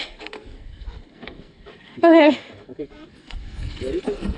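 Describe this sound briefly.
Mountain bike rolling over a wet dirt trail, with a steady low rumble of tyres and wind on the camera microphone.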